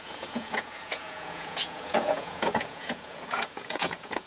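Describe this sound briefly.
Plastic trim hatch at the base of a Mercedes Marco Polo's rear bench seat being pushed and jiggled back into place: irregular clicks, knocks and rattles of the panel and its spring catch against the seat base.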